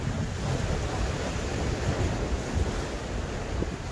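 Strong wind buffeting the microphone in gusty low rumbles, over the steady wash of sea waves against rocks.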